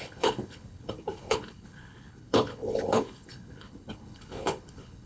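Kitchen scissors snipping noodles in a bowl: a string of sharp, irregular clicks as the blades close and knock against the dish.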